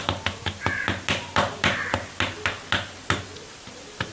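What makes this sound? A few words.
slime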